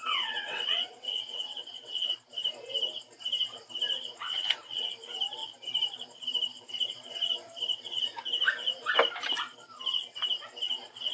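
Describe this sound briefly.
A cricket chirps in a steady, fast, even pulse. Scattered sharp clicks and light metal rattles come from hand tools working on a GY6 scooter's engine casing.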